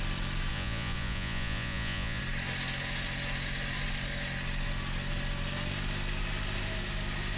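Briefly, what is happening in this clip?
Compact tractor engine running steadily as it drives, its note shifting a little now and then.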